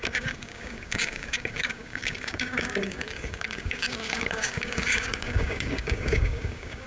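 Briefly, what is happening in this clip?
Honeybees buzzing around an open hive, a low steady hum, with frequent sharp clicks and taps.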